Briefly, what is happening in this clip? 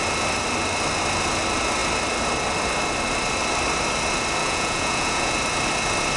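Zayer KF3000 CNC bed mill running steadily: an even machine drone with a high whine held at a fixed pitch.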